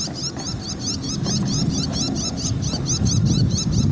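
A small bird calling from a nearby tree: a rapid, even series of short high chirps, about five a second. A low rumble builds near the end.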